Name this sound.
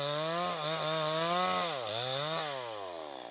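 chainsaw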